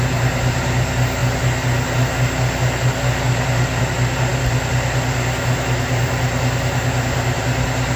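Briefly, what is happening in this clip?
Steady low machine hum with a constant hiss over it.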